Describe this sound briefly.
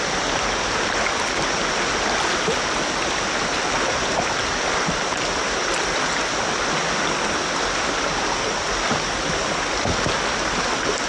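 High, fast-flowing creek water rushing steadily around an inflatable kayak, heard at water level, with scattered small sharp ticks and splashes.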